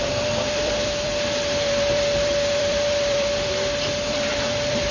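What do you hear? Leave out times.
Vacuum cleaner running steadily with a constant whine, used inside a car to clean the seats and floor.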